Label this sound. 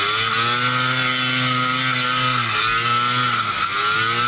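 snowmobile engine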